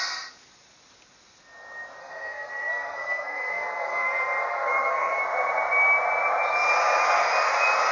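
Sound decoder in an HO-scale model RTG gas-turbine train, played through the model's speaker. It starts with a short burst of air hiss lasting about a second. From about one and a half seconds in, a traction turbine spools up: a whine rising slowly in pitch over a rushing noise that grows louder, with a higher hiss joining near the end.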